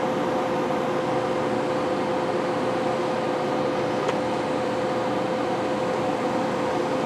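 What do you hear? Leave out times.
Electric arc welding a steel ear onto a bearing carrier, with the welder running as a steady hum holding one even tone.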